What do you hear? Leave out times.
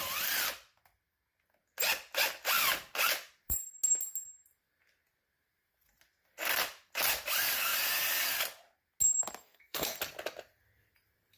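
DeWalt cordless drill-driver with a 5 mm Allen bit, run in several short bursts.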